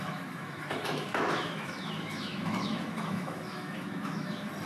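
Door lock hardware being worked at the edge of an entry door: a few light clicks, then one sharp clack about one and a half seconds in.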